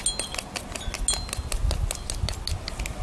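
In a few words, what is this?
straw blowing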